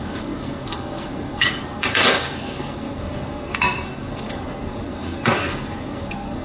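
A kitchen knife clicking and knocking against a wooden cutting board and a small ceramic bowl while mango cubes are cut out and pushed into the bowl: a handful of separate sharp knocks, the loudest about two seconds in, and a short ringing clink against the bowl about halfway through.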